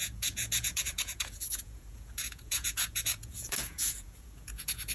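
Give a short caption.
Felt-tip art marker scratching over a colouring-book page in quick, light strokes.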